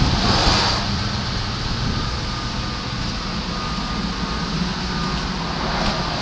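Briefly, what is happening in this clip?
Wind buffeting the microphone over a steady low rumble.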